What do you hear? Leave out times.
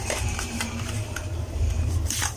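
Cardboard and plastic skincare packaging handled by hand: a few sharp clicks and short rustles as a cream tube is taken out of its carton, over a steady low hum.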